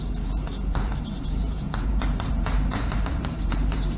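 Chalk writing on a blackboard: a quick, irregular run of short scratches and light taps as characters are written stroke by stroke.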